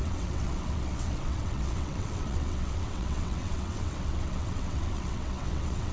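Steady low hum and rumble of background noise, even in level, with no other sound standing out.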